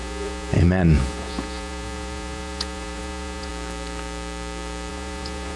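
Steady electrical mains hum under near silence, with one faint click about two and a half seconds in.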